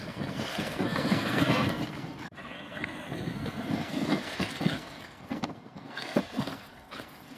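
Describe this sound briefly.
Traxxas X-Maxx electric RC monster truck driving hard in sand, its motor whining and its tyres churning sand, the sound swelling and fading as it passes.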